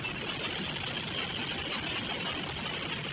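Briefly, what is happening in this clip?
Mascletà firecrackers: a dense, unbroken barrage of bangs coming so fast that they run together at a steady level, with high wavering whistles over them.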